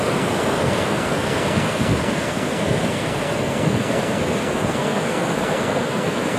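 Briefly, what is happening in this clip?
Ocean surf: waves breaking and washing in a steady, continuous rush.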